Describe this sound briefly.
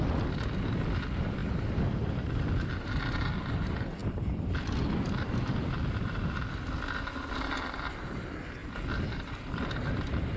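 Mountain bike riding down a dirt trail, heard through an action camera's microphone: a steady, loud rush of wind on the mic mixed with tyre and trail noise, with a few brief dips.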